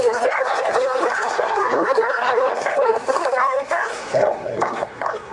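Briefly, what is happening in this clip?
A pitbull-type dog in a metal kennel barking continuously and aggressively at another dog outside the bars.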